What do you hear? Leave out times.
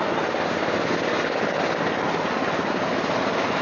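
Navy H-60 Seahawk helicopter's rotor and turbine noise, steady and loud, mixed with wind across the deck as it hovers with a slung cargo load during vertical replenishment.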